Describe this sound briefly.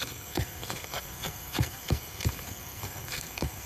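Machete blade scraping the green skin off a thin kepompon stem.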